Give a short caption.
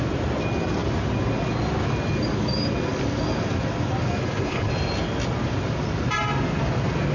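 Street traffic ambience: a steady low rumble of passing vehicles.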